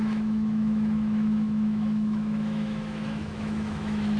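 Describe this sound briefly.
Boat engine running at a steady, unchanging pitch, with a rushing noise of wind and water behind it.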